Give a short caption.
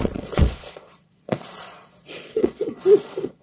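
Close-up handling of a cardboard microphone box.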